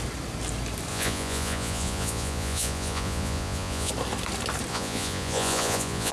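Leaves and undergrowth rustling as plants are picked by hand, with a few sharp snaps. The rustling grows louder and denser over the last couple of seconds as the foliage is pushed aside close by.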